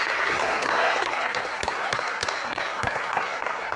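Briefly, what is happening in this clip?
Audience applauding.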